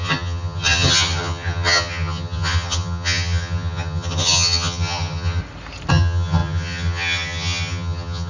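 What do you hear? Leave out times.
Metal ladle scraping and clinking against a stainless steel pot as soup is ladled out into a glass bowl: irregular clinks and knocks, a few of them sharp and loud, with quiet stretches between.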